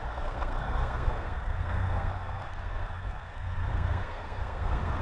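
Honda Hornet 2.0 motorcycle on the move: steady riding noise, a heavy low wind rumble on the microphone with engine and road noise beneath.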